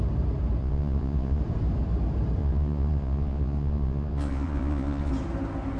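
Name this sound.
vehicle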